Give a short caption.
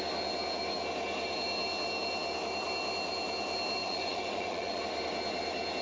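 WDP4D diesel locomotive idling steadily.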